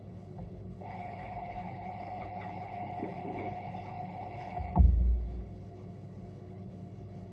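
Bathroom sink tap running water into the basin for about four seconds, cutting off abruptly with a loud, deep thump. A low steady hum runs underneath throughout.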